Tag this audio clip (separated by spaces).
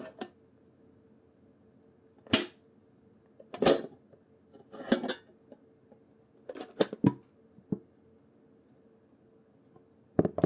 click closing hit impact lid metal small thud